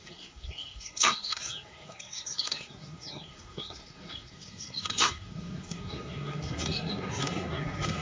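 Small birds chirping with a few sharp clicks in between; in the last few seconds a low engine hum of a vehicle grows steadily louder.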